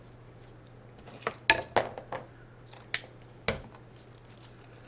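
Scissors snipping ribbon: a handful of short, sharp snips and clicks, clustered from about a second and a half to nearly four seconds in, over a faint steady hum.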